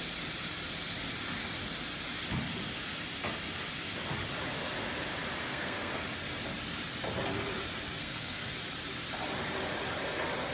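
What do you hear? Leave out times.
Automatic screen-printing machine for table-tennis table tops working through its cycle under a steady hiss.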